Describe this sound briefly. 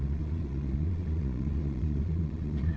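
Steady low rumble of a jet airliner cabin on final approach, engine and airflow noise heard from a window seat over the wing, with the flaps extended.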